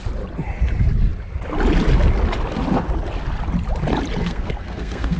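Wind rumbling on the microphone over water lapping against a small boat's hull.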